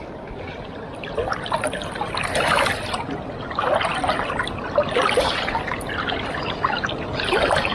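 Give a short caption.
Shallow river current gurgling and trickling close by, with small irregular splashes coming and going.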